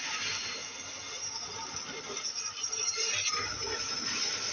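A power saw with a thin vertical blade cutting through a pine board: the motor runs steadily under the rasp of the blade in the wood.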